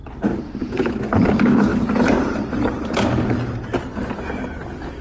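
Red plastic chairs being dragged and set down on a concrete floor as two men sit: scraping with several sharp knocks through the first four seconds, then dying away.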